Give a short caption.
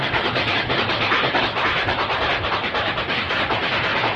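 Steam locomotives working hard up a grade, their exhaust pounding in a steady rapid beat.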